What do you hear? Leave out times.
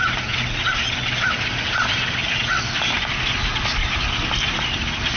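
A huge flock of birds chattering and calling all at once: a dense, unbroken wash of chirps.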